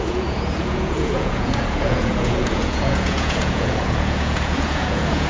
The Constitution, St Pancras Way, London, UK - Regent's Canal towpath near Camden
Regent's Canal towpath, underneath the bridge on Royal College Street near Camden, London. The sound of a boat passing, runners, birds, baby pigeons and distant chatting.
England, United Kingdom, 18 January 2022